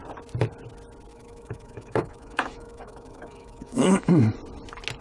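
A few sharp clicks and taps as multimeter test leads are picked up and handled, with a short wordless vocal sound about four seconds in. A faint steady hum runs underneath.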